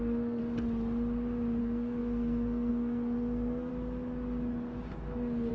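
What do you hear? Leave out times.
Liebherr A913 Compact wheeled excavator's diesel engine and hydraulics running steadily under load as the boom works a grading beam, with a held whine that wavers slightly in pitch.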